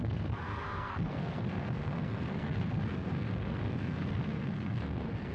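Artillery barrage: massed field guns firing continuously, a dense unbroken rumble of gunfire and blasts.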